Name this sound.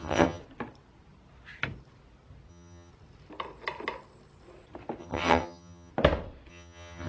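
electric screwdriver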